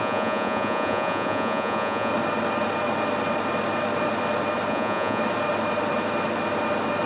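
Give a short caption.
Metal lathe with a large four-jaw chuck running steadily, its headstock gearing giving a steady whine.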